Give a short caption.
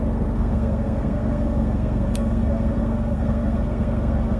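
Steady low hum of an idling engine, with a constant tone that never changes.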